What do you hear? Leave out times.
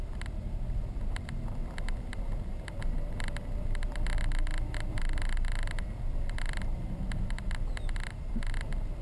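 Car driving on a dirt and gravel road: a steady low rumble of tyres and engine.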